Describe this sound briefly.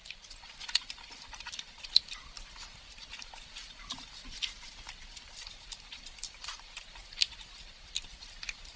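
Close-miked chewing and lip-smacking of mutton curry and luchi: a steady stream of wet, clicky mouth sounds with a few sharper smacks.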